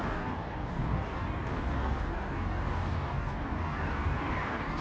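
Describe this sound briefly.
City street traffic: cars driving past.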